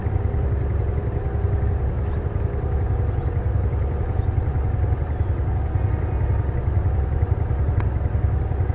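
Diesel-electric locomotive engine rumbling steadily as the train approaches slowly, with a few sharp clicks near the end.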